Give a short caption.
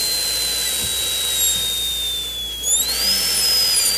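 High-speed dental handpiece (dental drill) running with a steady high whine and a hiss, cutting a bevel into the tooth's enamel at the margin of a class IV cavity.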